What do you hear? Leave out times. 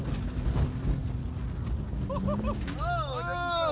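BMW E36 inline-six engine heard from inside the cabin, revving up and falling back again and again as the car is drifted on dirt.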